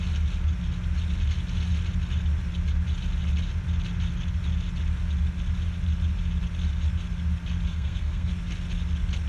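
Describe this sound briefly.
Boat's outboard motor running steadily under way, a low drone, with a steady hiss of wind and water over it.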